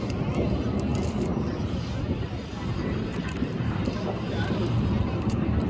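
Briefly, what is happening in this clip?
Steady jet-engine rumble from a nine-ship formation of BAE Hawk jet trainers flying overhead, mixed with indistinct crowd chatter.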